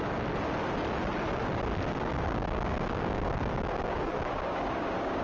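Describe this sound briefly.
Go-kart engine running hard at speed, heard from a camera on the kart itself: a loud, continuous engine note whose pitch rises and falls as the kart brakes into corners and accelerates out, mixed with wind rush on the microphone.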